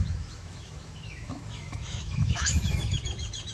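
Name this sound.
bird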